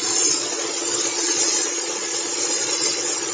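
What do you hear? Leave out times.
Gravity-feed spray gun hissing steadily as compressed air atomises paint onto a car bumper, over a steady low hum.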